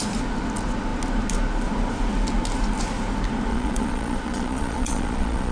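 Steady electrical hum of a repair bench with a few soft, scattered clicks and taps as the display assembly is unclipped and lifted off an opened iPhone 6 Plus.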